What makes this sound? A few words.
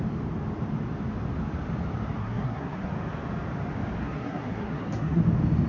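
thunder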